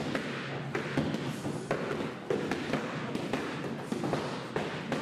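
Boxing gloves striking focus mitts in pad-work combinations: a quick, uneven run of sharp smacks, one to two a second.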